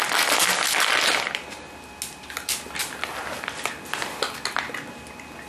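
A crinkling rustle for about a second and a half, then a few faint, scattered light ticks.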